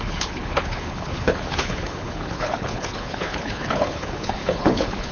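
Street bustle: scattered, irregular clacks and knocks from people walking, handcarts and cable spools being moved, over a steady low rumble.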